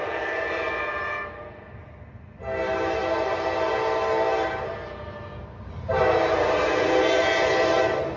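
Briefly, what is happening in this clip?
Norfolk Southern diesel freight locomotive's air horn sounding a chord in a series of long and short blasts as the train approaches.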